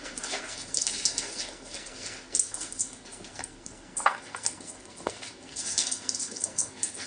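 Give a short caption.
Small sounds of a chihuahua puppy: irregular short, scratchy snuffles and clicks as it sniffs and moves about on a cloth mat.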